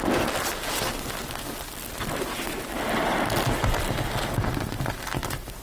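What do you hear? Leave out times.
Wet block sponges squeezed and rinsed by hand: water squelching and pouring out in repeated swells, with many small crackles throughout.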